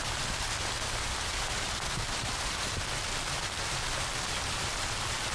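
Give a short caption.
Steady rain falling, an even hiss with scattered drops and a few louder single drops.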